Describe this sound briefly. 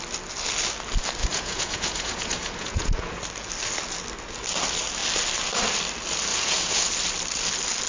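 Crinkly plastic gift wrapping and a plastic mailer bag rustling and crackling as they are handled and opened by hand, with a few sharp, louder crackles.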